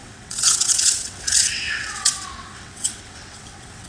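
Crunching bites into the crisp, shredded batter coating of fried chicken: a quick run of loud crunches about half a second in, a second run just before the two-second mark, then a couple of single crunches as the chewing goes on.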